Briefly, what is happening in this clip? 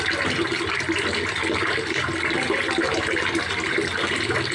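Water running from a faucet into a sink during handwashing.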